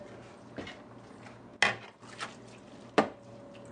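Dishes being washed by hand in a kitchen sink: a few sharp clinks and knocks of dishes against each other and the sink, the loudest about two seconds in and a little after three seconds.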